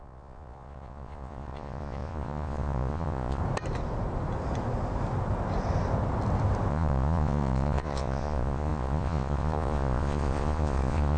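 A low background rumble grows steadily louder throughout and is the loudest sound. Two sharp clicks of pet nail clippers cutting a rabbit's nails come about three and a half and about seven and a half seconds in.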